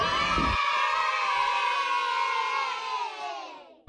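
A group of children cheering one long "yay" together, their voices falling slightly in pitch and fading out near the end.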